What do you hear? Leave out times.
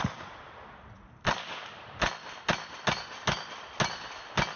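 A 9mm AR-style pistol caliber carbine firing a USPSA stage: about two dozen sharp shots, mostly in quick pairs and short rapid strings.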